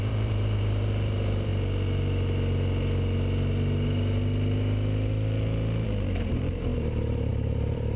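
A BMW R1200GS Adventure's air/oil-cooled boxer-twin engine running under way. The note breaks up briefly about two-thirds of the way through, then holds steady, and falls in pitch near the end as the bike slows.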